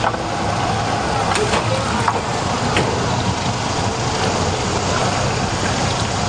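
Boat's outboard motor running steadily at low speed as the boat manoeuvres, with a couple of sharp clicks early on.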